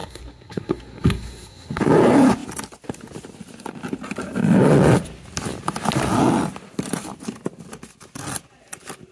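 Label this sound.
zipper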